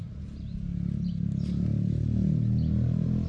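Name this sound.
vehicle engine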